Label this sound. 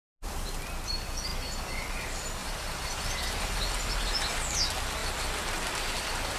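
birds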